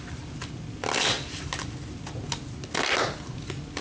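A deck of tarot cards being shuffled in the hands: two short papery swishes, about a second in and about three seconds in, with faint card clicks between.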